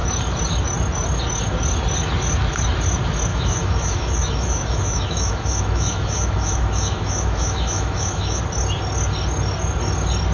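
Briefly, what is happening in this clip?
Crickets chirping in a steady, evenly pulsed high trill over a low steady rumble.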